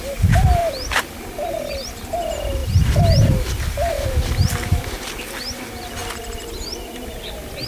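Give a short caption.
Several birds calling outdoors.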